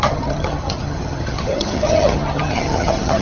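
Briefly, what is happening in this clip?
Distant voices of players and people on the sideline over a low steady outdoor rumble, with a few short sharp sounds scattered through.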